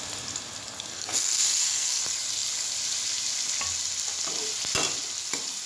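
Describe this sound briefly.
Chopped onions, tomatoes and peas frying in hot oil in a steel pot.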